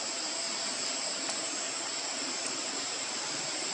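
Steady outdoor background noise with a constant high-pitched insect drone over an even hiss.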